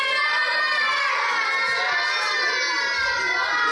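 A crowd of young children shouting and chattering all at once, many high voices overlapping without a break.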